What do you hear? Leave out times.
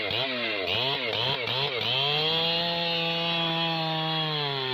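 Husqvarna 3120XP big-bore two-stroke chainsaw sawing into the trunk of a rain tree (trembesi).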